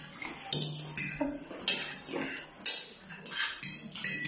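Knife and fork clinking and scraping against a plate while cutting meat: a string of short, sharp clinks, one every half second or so.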